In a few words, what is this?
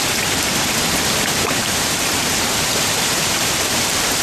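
water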